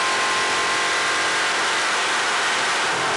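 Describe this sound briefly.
Stock car racing engine heard from inside the cockpit, running loud at high revs under full throttle. Its pitch climbs slowly for most of the stretch.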